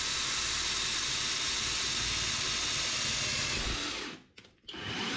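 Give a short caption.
HOTO 12 V brushless cordless drill/driver boring a hole in a wooden board with an 8 mm wood bit.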